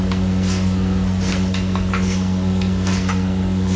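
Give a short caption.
Light, irregular metallic clicks and taps as an end plate is seated onto a Tata 950 truck gearbox housing and worked with a metal bar, about a dozen in all. A steady low hum runs underneath throughout and is the loudest sound.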